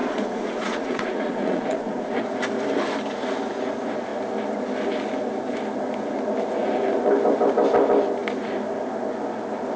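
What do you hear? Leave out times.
Steady rumbling noise like a vehicle in motion, thin and muffled as on a small body-worn recorder.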